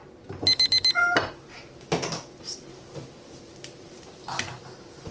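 Plastic and glass food containers being handled on a wooden counter, with scattered clicks and knocks. About a second in comes a quick run of about five short high beeps, the loudest sound here.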